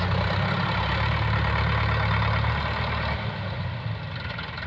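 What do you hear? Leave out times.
Preet 6049 tractor's diesel engine running steadily under load while pulling a cultivator through tilled soil.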